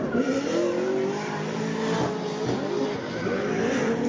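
Drift cars sliding through a corner: engines revving up and down with tyre squeal from the sliding tyres, several cars in turn.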